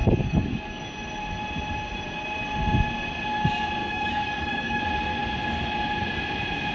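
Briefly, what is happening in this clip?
Trenitalia ETR425 'Jazz' electric multiple unit running at the platform: a steady electric whine at several pitches over a low rumble.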